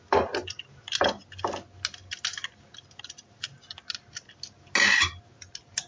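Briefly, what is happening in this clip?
Plastic toy steam locomotive being taken apart with a small screwdriver: irregular clicks, taps and rattles of plastic parts and the screwdriver against the body and table.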